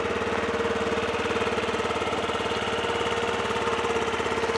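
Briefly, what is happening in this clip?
Yamaha Vino 50cc four-stroke scooter engine idling steadily right after starting, running smoothly in good order.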